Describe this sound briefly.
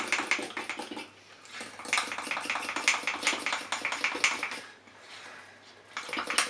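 A fork beating thick chocolate cake batter in a ceramic mug: fast, even clinks and taps of metal on the mug. It starts softly.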